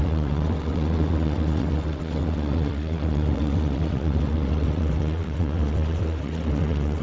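Steady cabin noise of a car driving along a paved road: a low rumble of tyres and engine, heard from inside the car.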